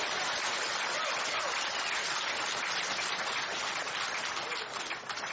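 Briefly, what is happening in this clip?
Audience applauding and laughing.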